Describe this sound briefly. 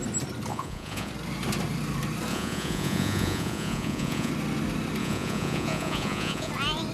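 Small motorcycle engine of a tricycle running as it rides along a street, its pitch rising several times as it speeds up.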